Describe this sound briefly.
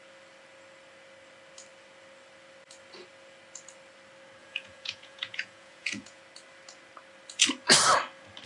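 Scattered computer mouse clicks over a steady faint hum.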